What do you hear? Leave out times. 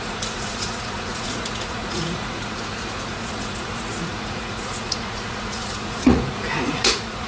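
Soft, brief shakes of a spice jar seasoning raw chicken tenders, over a steady low hum.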